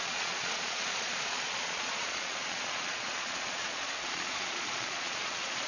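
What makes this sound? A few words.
waterfall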